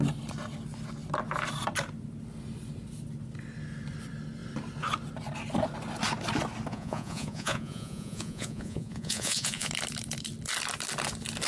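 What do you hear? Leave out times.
Foil wrapper of a hockey card pack crinkling and tearing open in short rustling bouts.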